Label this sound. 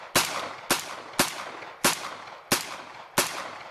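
rifle gunfire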